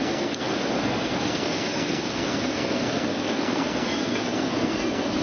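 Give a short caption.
Dense motorbike and scooter traffic: many small engines running together in a steady, continuous wash of noise.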